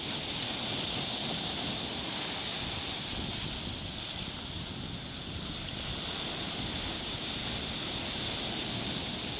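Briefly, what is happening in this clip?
Ocean surf breaking and washing in, a steady rushing that swells and eases as each set of waves comes through.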